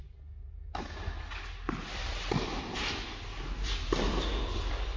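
Tennis rally on a clay court: several sharp racquet-on-ball hits, with a steady scuffing hiss from shoes sliding and shuffling on the clay.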